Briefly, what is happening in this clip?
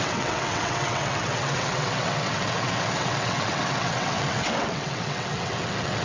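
The 2005 Dodge Ram 1500's 5.7-litre HEMI Magnum V8 idling steadily.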